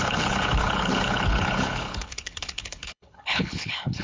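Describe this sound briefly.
Tractor engine running steadily with soft, regular knocks, and a few short chirps on top.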